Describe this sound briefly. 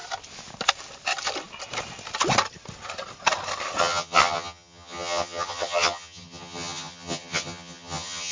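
Hand ice auger scraping and crunching through ice and slush at the edge of an ice-fishing hole, widening it, in a run of irregular gritty scrapes.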